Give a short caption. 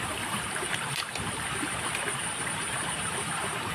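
Small river running steadily, an even wash of flowing water.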